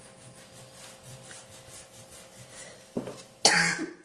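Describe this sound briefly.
A woman's coughing fit.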